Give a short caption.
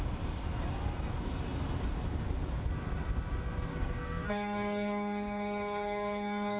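Semi-truck rolling with engine and road rumble.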